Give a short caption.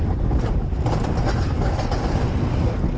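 Alpine coaster sled running fast down its steel tube track: a steady low rumble from its wheels on the rails.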